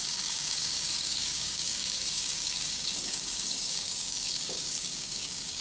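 Butter and oil sizzling steadily in a hot frying pan where prawns are frying, with a brief clatter about five and a half seconds in.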